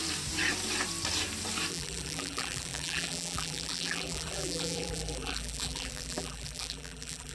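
Sliced garlic sizzling in hot oil in a wok, with a metal spatula scraping and clicking against the pan as it is stirred. The garlic has just begun to turn colour and smell fragrant.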